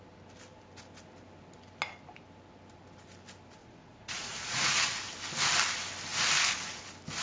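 Dried green laver (parae) being kneaded and tossed with seasoning sauce by a hand in a disposable plastic glove: a crisp rustling crinkle in repeated pushes, about one a second, starting abruptly about halfway through. Before that, only a few faint clicks.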